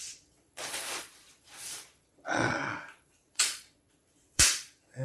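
Vivitar photo/video tripod being extended to full height by hand: a few short rushing sounds, then one sharp click about four and a half seconds in, the loudest sound.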